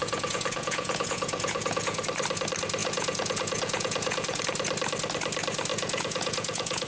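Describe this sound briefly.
Jensen model steam engines running at speed.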